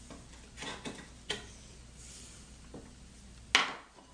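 Hand chisel paring and scraping waste out of the end of a mortise in a wooden board, a few short strokes. Near the end comes one sharper, louder knock.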